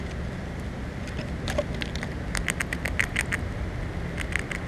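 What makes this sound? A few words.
squirrel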